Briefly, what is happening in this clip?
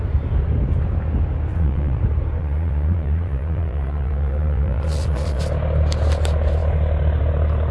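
A steady low rumble.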